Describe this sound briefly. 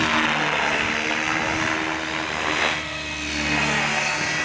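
Gaui X5 radio-controlled helicopter flying aerobatics, its 1.2 m rotor spinning at about 2,500 RPM.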